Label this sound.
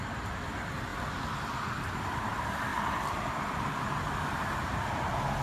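traffic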